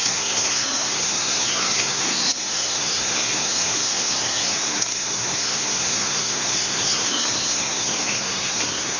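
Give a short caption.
Steady high-pitched hiss of forest insects with scattered bird chirps, and a few faint knocks.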